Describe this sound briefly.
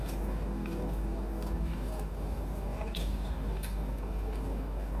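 A person chewing a piece of KFC Golden Butter Cereal fried chicken close to a clip-on microphone: soft, scattered crunches and clicks from the mouth and fingers, over a steady low hum.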